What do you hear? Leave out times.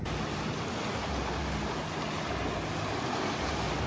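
Steady wind and lake water noise at the shore of a wide, rippled lake.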